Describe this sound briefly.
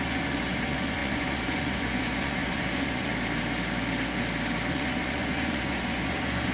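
Kubota U25 mini excavator's diesel engine running steadily.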